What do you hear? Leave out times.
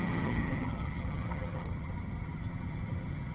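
Can-Am ATV engine running under throttle on a rocky trail, its pitch rising and falling with the throttle.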